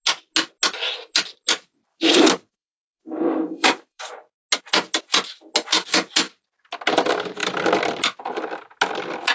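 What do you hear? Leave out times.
Small magnetic balls snapping together with sharp clicks as rows of them are set against a slab of balls.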